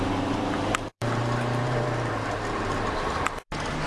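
Car engine and road noise heard from inside a moving car at steady cruising speed: a steady low drone. It cuts out to silence for a split second twice, about a second in and again near the end, where the footage is spliced.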